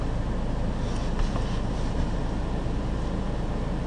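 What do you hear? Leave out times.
Vehicle engine idling with a steady low rumble.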